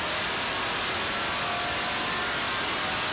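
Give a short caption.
383 cubic-inch small-block Chevy stroker engine running hard and loud on an engine dyno with a 100-horsepower ZEX nitrous shot. The sound cuts in abruptly and holds a steady level.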